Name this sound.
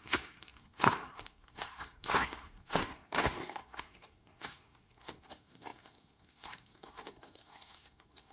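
slime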